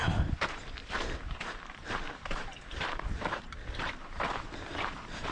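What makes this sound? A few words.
footsteps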